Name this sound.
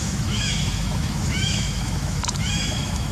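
animal call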